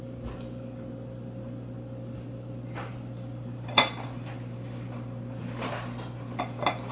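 Utensil clinking and scraping against dishware as grated carrot is scraped off a plate into a mixing bowl: a few soft taps, one sharp clink about halfway through, and several quick clinks near the end.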